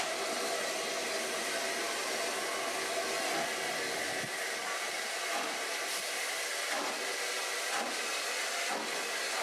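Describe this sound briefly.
Metropolitan Railway steam tank locomotive and its wooden coaches passing slowly, with a steady steam hiss.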